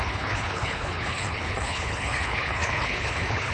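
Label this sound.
jet airliner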